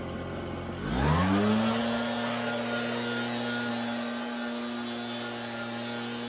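Gas backpack leaf blower throttled up from idle to full speed about a second in, then running steady at high revs with the rush of air from its tube.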